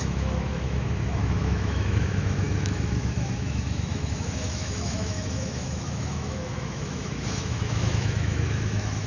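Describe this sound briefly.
Passing road traffic.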